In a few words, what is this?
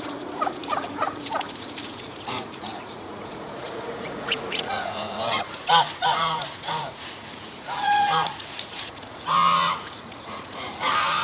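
animal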